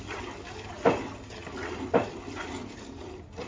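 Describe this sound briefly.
Milk squirting into a steel pail as a cow is milked by hand: a rhythmic swishing hiss with each pull of the teat, over a steady low hum.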